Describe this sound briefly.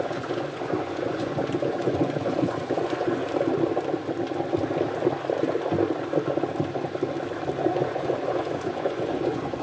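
Pork rinds (chicharon) deep-frying in a large aluminium pot of hot oil.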